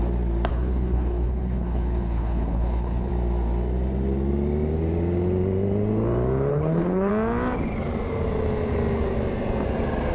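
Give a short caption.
Kawasaki Ninja H2's supercharged inline-four engine pulling away under throttle.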